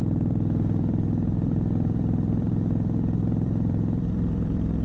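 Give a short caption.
Triumph Scrambler 1200 XC's 1200 cc parallel-twin engine running loud and steady under way.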